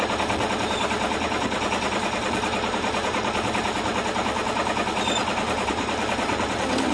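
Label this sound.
boat engine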